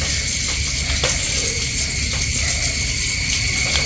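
Steady high-pitched insect drone over a low background rumble, with a few faint clicks of small objects being handled.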